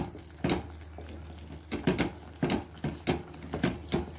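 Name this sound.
spoon stirring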